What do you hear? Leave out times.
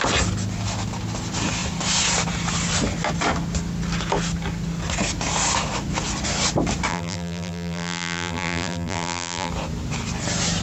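Sheets of heavy scrapbooking paper being turned over and laid down one after another: faint rustles and scrapes of paper on paper, with occasional sharper flaps as a sheet drops.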